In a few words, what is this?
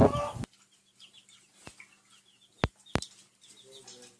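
chicks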